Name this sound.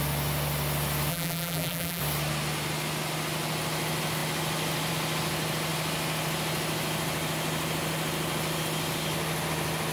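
band saw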